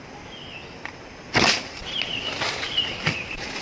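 Rubber-band slingshot released: one sharp snap of the bands about one and a half seconds in, followed by a few fainter ticks.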